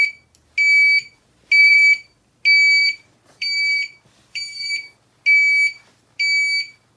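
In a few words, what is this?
flasher relay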